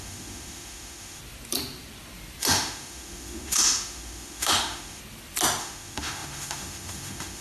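Fingertips pressing into a flat sheet of clear glue slime, making five sharp pops about a second apart, then a few softer clicks near the end.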